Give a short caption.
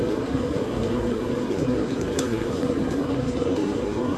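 Steady hum of a kitchen appliance fan, one held tone under a rushing band.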